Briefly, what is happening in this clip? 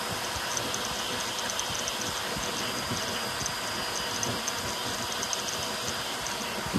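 ZeroG Mercury 1.1 CoreXY 3D printer (a converted Ender 5 Pro) printing at high speed: the stepper motors whine and chirp with fast ticking as the toolhead rapidly changes direction, over the steady hiss of its CPAP part-cooling air.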